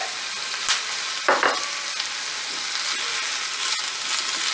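Sliced onions and bell peppers sizzling in hot oil in a nonstick frying pan as a spatula stirs them. A sharp click comes about a second in, and two quick knocks follow half a second later.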